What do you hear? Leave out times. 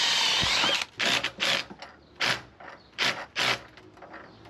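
Cordless drill driving screws into the wooden hull to fasten a steering-cable pulley block. It runs in short bursts.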